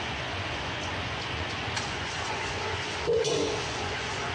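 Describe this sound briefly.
Oil sizzling steadily in a frying pan under minced lemongrass and aromatics mixed with sauces and sugar. The mix is being stirred.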